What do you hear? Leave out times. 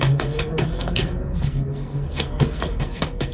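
A tarot deck being shuffled by hand: a quick, irregular patter of card clicks, over a low steady hum.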